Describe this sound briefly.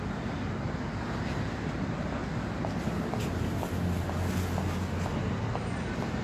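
Outdoor street ambience.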